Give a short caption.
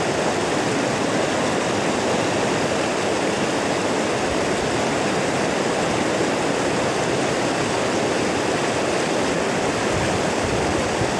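Fast white-water river rushing over and around boulders: a loud, steady roar of water.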